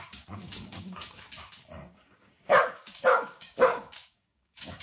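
Dogs playing rough: scuffling and low play noises, then one of them gives three loud barks in quick succession, a little more than halfway through.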